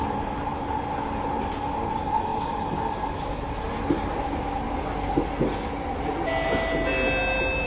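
C151A electric metro train heard from inside the car, running with a steady rumble and a few clunks from the track. In the last few seconds a cluster of steady high-pitched whines comes in as it nears the station.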